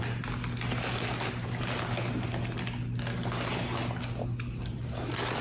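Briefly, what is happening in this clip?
Wrapping paper crinkling and rustling in short, irregular bursts, with a faint steady low hum underneath.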